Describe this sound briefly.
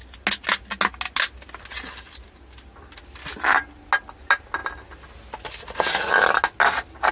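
Aluminium beer cans handled on a tiled floor: scattered sharp clicks and knocks as they are picked up, turned and set down.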